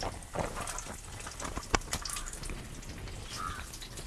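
Mustard seeds and curry leaves sizzling and crackling in hot oil in a wok as a tempering, with scattered small pops and one sharper click about two seconds in.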